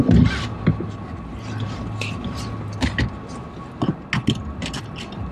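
Scattered clicks and knocks of a seatbelt being pulled across and handled in a car cabin, over a faint low hum.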